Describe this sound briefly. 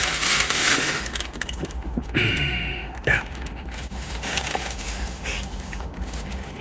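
Chewing a mouthful of burger, with the paper wrapper crinkling and rustling in the hand.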